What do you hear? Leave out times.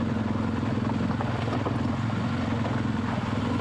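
BMW R1200GS Adventure motorcycle's boxer-twin engine running at low, steady revs while riding a steep, loose, rocky trail.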